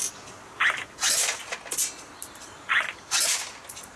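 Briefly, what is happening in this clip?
Tokyo Marui Glock 18C electric airsoft pistol fired shot by shot, sharp cracks at irregular spacing, some close together in pairs, with BBs striking the metal plates of a flip-down target.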